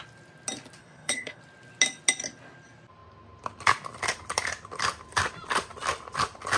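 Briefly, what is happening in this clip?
Serving utensils scraping and clinking against a glass mixing bowl as spaghetti squash is tossed with baked feta and tomatoes, in sharp irregular clinks.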